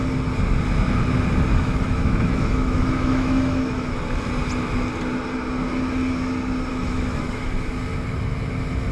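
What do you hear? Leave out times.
Yamaha WaveRunner jet ski engine running steadily at speed with a constant hum, over a rushing noise of water and air.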